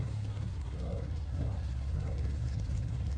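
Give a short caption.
Vehicle engine running steadily at low speed, a constant low hum.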